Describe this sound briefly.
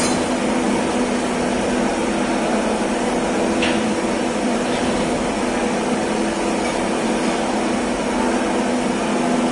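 Steady drone of running machinery.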